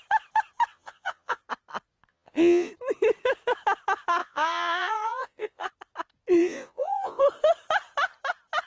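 A person laughing hard: runs of quick, high-pitched giggles, three runs in a row with short breaks between them.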